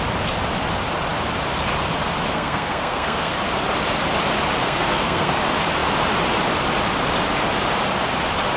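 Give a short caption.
Heavy rain pouring down steadily in a short, intense storm.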